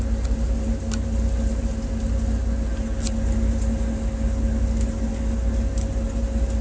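A tugboat's diesel engine running steadily, heard on deck as a constant deep drone with a steady hum over it, and a few faint ticks.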